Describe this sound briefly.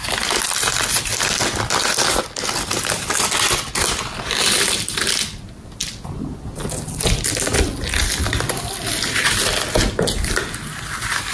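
Glossy slime mixed with foam beads being squished, stretched and folded by hand.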